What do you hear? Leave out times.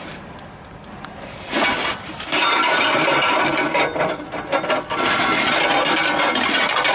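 Irregular scraping, rubbing and clicking of a mobile-home anchor strap being pushed around a steel I-beam and catching on the cardboard underbelly of the trailer.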